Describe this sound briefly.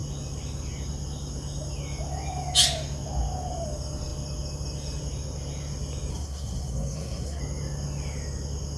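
A steady, high-pitched insect chorus of chirring crickets over a low steady hum, with scattered faint bird chirps and a few sharp clicks.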